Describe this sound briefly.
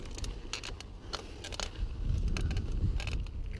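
Mountain bike riding down a rough trail: wind buffets the microphone with a heavy rumble, and the tyres and frame give off a stream of clicks and rattles over the ground.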